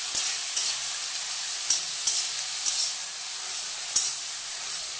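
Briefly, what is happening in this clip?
Fresh leafy greens sizzling in hot oil in a steel wok. The loud hiss starts suddenly as they go in and slowly eases.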